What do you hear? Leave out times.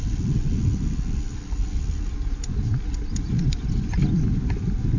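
Mountain bike rolling along a dirt singletrack: a steady low rumble of wind on the microphone and tyres on the trail.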